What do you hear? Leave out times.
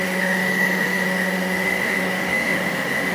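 Rail grinding vehicle grinding the rail head with its rotating grinding stones, a steady grinding noise with a strong high-pitched whine over the machine's running engine.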